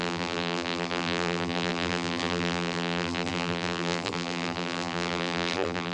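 Steady outdoor background noise of wind and sea, with two short clicks from handling a hook rig and crab bait, about four and five and a half seconds in, the second the louder.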